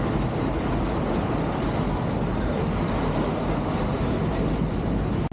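Steady low rumble of a lake passenger boat's engine with water churning around the hull as it pulls away from a pier. The sound breaks off for an instant near the end.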